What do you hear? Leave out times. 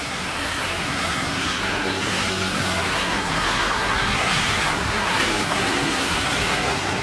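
Jet airliner engines at takeoff power. An Airbus A320-family jet climbs away.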